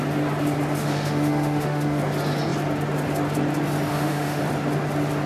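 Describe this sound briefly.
Steady low hum of a running kitchen appliance, with faint light rustling from a paper curry-powder sachet being shaken over a glass bowl.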